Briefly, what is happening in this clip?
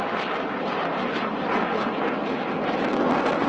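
Twin General Electric F404 turbofans of a Swiss Air Force F/A-18C Hornet in a display flight, a loud jet noise that swells and fades as the jet manoeuvres.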